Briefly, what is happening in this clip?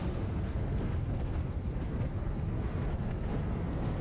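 2019 Suzuki GSX250R's parallel-twin engine running steadily, with heavy wind noise over the microphone.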